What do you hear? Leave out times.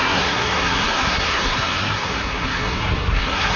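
Small surf breaking and washing up a sandy beach, with wind rumbling on the microphone.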